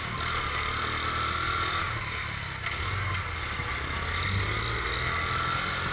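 Small motorcycle engine running steadily as the bike is ridden slowly along a street.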